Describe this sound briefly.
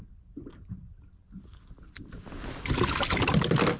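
Soft clicks and knocks of scissors against a fish and its bowl.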